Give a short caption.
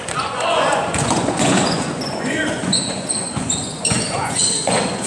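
Basketball game in a gym: a ball dribbled on the hardwood court, sneakers squeaking in short high chirps, and voices from the crowd and players.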